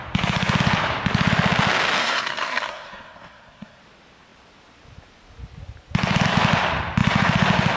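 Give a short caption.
Ponza P7965 160-shot comet firework cake firing in rapid volleys.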